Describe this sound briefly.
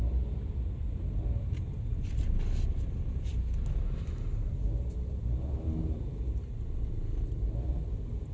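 Steady low rumble of a car heard from inside the cabin of a taxi in traffic: engine and road noise.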